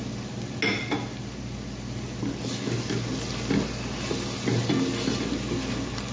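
A wooden spoon stirring blended tomato into onions frying in oil in a metal pot, with the oil sizzling and the spoon scraping the pot. A sharp knock about half a second in.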